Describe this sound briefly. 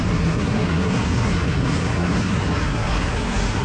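Water sloshing and gurgling close by with irregular knocks and splashes.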